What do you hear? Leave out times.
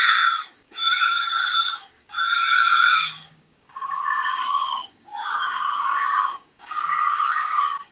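Ujjayi breathing.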